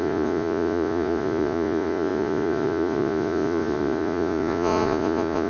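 Steady electrical hum of room tone. About four and a half seconds in, a quick run of faint clicks, thinning out to a few scattered ticks.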